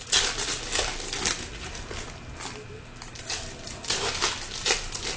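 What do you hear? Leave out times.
Shiny trading-card pack wrappers crinkling and tearing in irregular bursts as 2021 Topps Stadium Club baseball packs are ripped open by hand.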